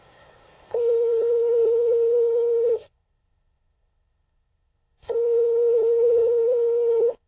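Telephone ringback tone on a recorded call: two long, steady beeps of about two seconds each, a little over two seconds apart, heard while the called phone rings unanswered.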